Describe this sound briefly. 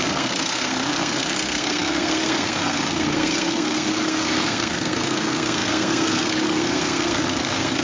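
Several riding lawn mower engines running together, their pitch wavering up and down as they rev and labour against each other in the mud.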